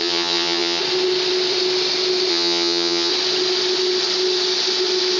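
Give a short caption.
Steady running noise of a PVC/wood-plastic profile extrusion line: a constant machine hum with a steady tone under a wide hiss.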